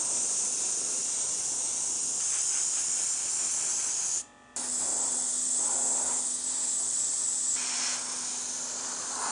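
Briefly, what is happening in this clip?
Airbrush spraying black acrylic-polyurethane primer: a steady high hiss of air and paint.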